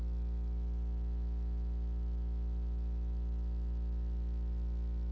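Toro Tech Force 8 cast-basket car subwoofer playing a loud, steady, deep, buzzy bass tone as an SPL burp at its rated power of about 820 watts, reaching 147.38 dB. The tone cuts off suddenly near the end.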